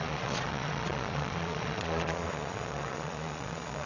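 Outdoor ambience dominated by a steady low engine-like hum, with a few short clicks about half a second to two and a half seconds in.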